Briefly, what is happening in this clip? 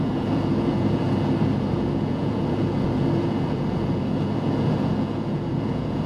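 Steady drone of a ship's engine-room machinery, with several constant hum tones over a broad rumble and no change throughout.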